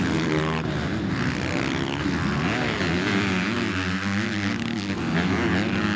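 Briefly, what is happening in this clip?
Motocross bikes on the track, among them a Honda, their engines revving hard. The pitch climbs and drops again and again through the gear changes, with no break throughout.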